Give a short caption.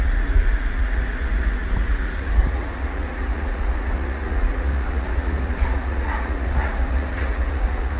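Steady background noise.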